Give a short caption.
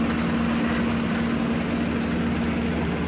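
Diesel engines of asphalt-paving machines running steadily. First a CAT tandem roller.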